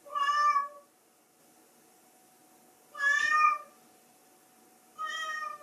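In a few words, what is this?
cat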